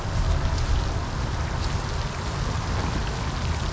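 Wind buffeting the microphone: a low, fluctuating rumble over a steady rushing hiss.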